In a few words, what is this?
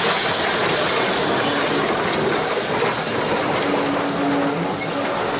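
steam locomotive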